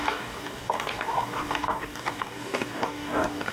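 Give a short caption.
Scattered light clicks and taps from a Spektrum DX8 RC transmitter being handled and turned over in the hands.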